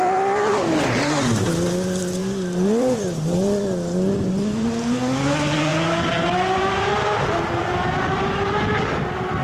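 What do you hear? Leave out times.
Peugeot Cosworth rally car's engine, loud, passing through a gravel forest corner.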